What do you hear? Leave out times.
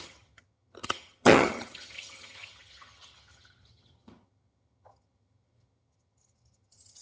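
Close-up handling noises of squishy stress-ball toys being squeezed and opened: crinkling, tearing and sharp clicks in bursts.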